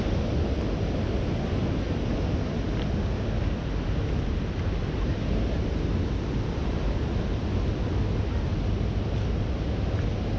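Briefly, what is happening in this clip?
Steady low rushing noise of wind buffeting the microphone, with faint outdoor ambience beneath it.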